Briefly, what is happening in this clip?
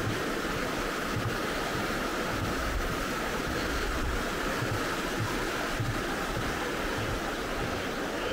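River water rushing steadily over stones, with regular soft low thumps of footsteps on a wooden footbridge.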